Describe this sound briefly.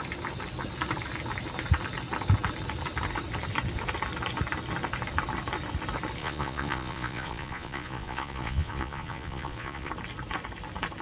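Pork sinigang broth with long beans and tomatoes boiling in a pot: steady bubbling with many small pops and a few louder ones.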